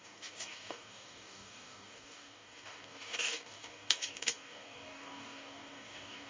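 Fabric handling on a cutting mat: folded strips of fabric rustle as they are smoothed and turned over. A louder rustle comes about three and a half seconds in, followed by a few sharp clicks as the quilting tools are handled.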